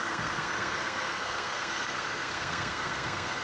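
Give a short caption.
Suzuki Grand Vitara 2.4-litre four-cylinder petrol engine idling steadily with the bonnet open, with a steady high whine over the idle.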